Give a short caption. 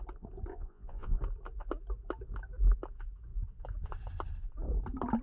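Underwater sound picked up through a waterproof camera housing: steady fine clicking and crackling.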